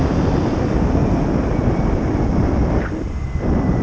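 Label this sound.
wind noise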